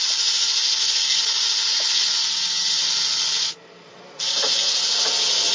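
A power tool runs steadily with a high whine, working the hub of a white plastic caster wheel. It cuts off about three and a half seconds in and starts again half a second later.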